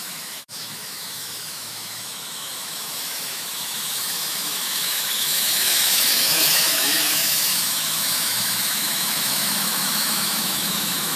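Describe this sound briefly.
WLtoys V929 mini quadcopter's small electric motors and four propellers whirring in flight.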